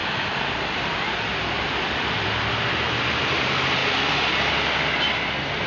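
Heavy vehicles passing close by on a busy road: steady road noise, with a low engine drone that strengthens about two seconds in.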